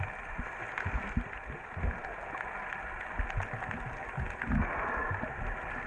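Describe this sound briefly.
Water sloshing and gurgling around a submerged camera housing, muffled.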